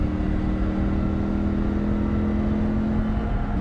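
Triumph Tiger 900 Rally's 888 cc inline-three engine running steadily on the road, its pitch creeping slowly upward, with a short break in the note near the end before it picks up again.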